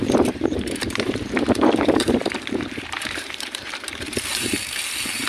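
Bicycle riding over a rough dirt and gravel trail: the tyres and frame rattle and knock irregularly with each bump, easing off for a while past the middle.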